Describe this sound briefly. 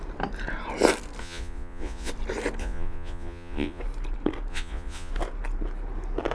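Close-miked mouth sounds of a person eating boiled pork ribs: chewing and biting on the meat.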